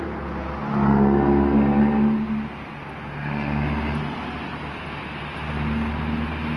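Car engines running and revving on a flooded road, loudest about a second in, over a steady hiss of heavy rain.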